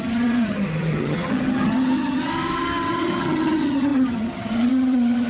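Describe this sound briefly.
FPV racing quadcopter's motors and propellers whining, the pitch rising and falling constantly with the throttle.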